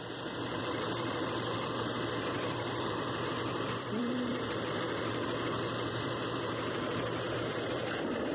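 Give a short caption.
Garbage truck's engine running at idle: a steady low drone, with a few short faint sounds over it.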